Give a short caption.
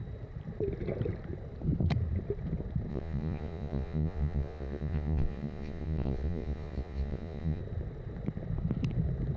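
Muffled underwater rumble of seawater sloshing around a camera held just below the surface.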